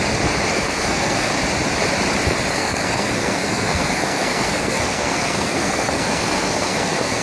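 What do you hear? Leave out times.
Sediment-laden flash-flood water rushing down a shallow river channel, a steady rushing hiss.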